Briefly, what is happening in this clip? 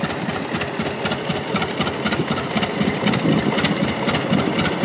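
Vintage John Deere tractor's two-cylinder engine running under load as it pulls a plough, with a fast, even firing beat that grows louder as the tractor draws near.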